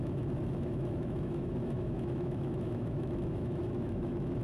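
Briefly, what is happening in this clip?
Steady cabin noise of a Boeing 737 jetliner in level flight: the constant roar of the jet engines and air rushing past the fuselage, with a steady low hum.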